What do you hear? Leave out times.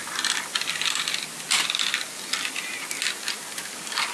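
HO scale model trains running, faint and irregular clicking and rattling of small metal wheels over rail joints and turnouts.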